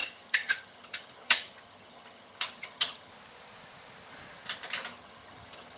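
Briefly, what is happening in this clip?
Sharp metallic clicks, single and in pairs, as a socket wrench works the bottom drain plug of a 4x4's rear differential loose.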